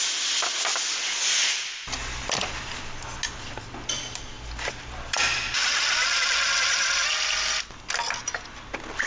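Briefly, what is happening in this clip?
Hand-tool work on a BMW N57 diesel engine's top end: a metal spanner working bolts and fittings while parts are unclipped, heard as scattered sharp clicks, clinks and knocks.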